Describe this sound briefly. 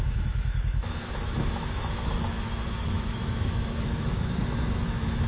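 Kawasaki KRX1000 UTV on Camso 4S1 snow tracks driving through snow.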